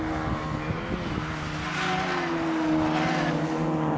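Ford Fiesta race cars' engines running hard as several cars pass through a corner, the engine notes rising and falling in pitch as they accelerate and back off.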